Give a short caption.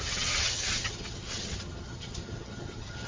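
Water hose spraying a loaded log truck in repeated bursts of hiss, over a truck engine running low underneath.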